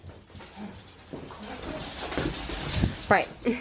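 Excited Maltese dogs whining over a steady rustle of handling noise.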